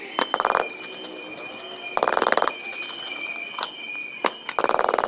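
Small metal hand trowel scraping potting mix of peat and perlite out of a plastic basin, a short rattling scrape three times about two seconds apart.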